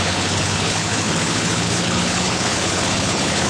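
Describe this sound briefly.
1977 Datsun 620 ute's four-cylinder engine running hard on a chassis dyno.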